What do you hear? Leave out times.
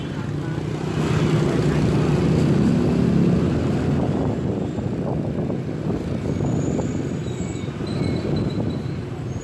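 Street traffic heard from a moving vehicle: steady engine and road noise.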